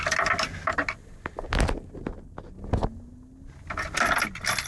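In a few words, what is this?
rattle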